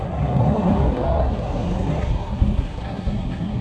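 Steady low rumbling noise with no distinct events.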